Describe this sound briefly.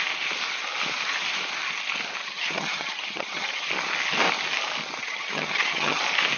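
Mountain bike riding fast over a dirt and rock trail: a steady crunch of tyres with frequent clicks and rattles from the bike, picked up by a handlebar-mounted camera.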